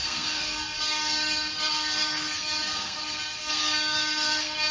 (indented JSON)
{
  "title": "Oosterparkbuurt, Amsterdam, Nederland - Restoration works on a old school.",
  "date": "2013-07-22 12:30:00",
  "description": "Restauratiewerkzaamheden/restoration work 3e H.B.S. Mauritskade (Amsterdam, July 22nd 2013) - binaural recording.",
  "latitude": "52.36",
  "longitude": "4.92",
  "altitude": "4",
  "timezone": "Europe/Amsterdam"
}